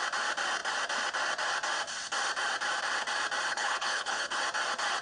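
Radio static from a hand-held ghost-hunting radio sweeping through stations: a steady hiss chopped about five times a second as it scans, with a short dip about two seconds in.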